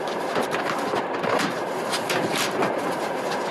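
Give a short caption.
Plastic interior trim panels around a car's front trunk being fitted and pressed into place: a string of sharp plastic knocks, clicks and rattles, over a steady background noise.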